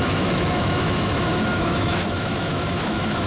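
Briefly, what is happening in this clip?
16-ton hydraulic forging press running, its motor and hydraulic pump making a steady mechanical drone while the ram squeezes a hot steel billet. The drone shifts in level and tone a few times as the press works.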